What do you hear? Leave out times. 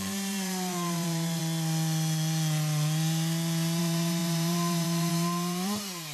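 Large Stihl two-stroke chainsaw, running on 93-octane pump gas mixed with Motul 800 oil, cutting through a thick wooden block at full throttle. It holds a steady pitch under load through three long cuts, and the revs climb sharply as each cut frees the chain, with quick throttle blips between cuts.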